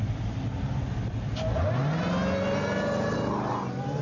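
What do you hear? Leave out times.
Several Dodge muscle cars idling together with a deep, steady rumble.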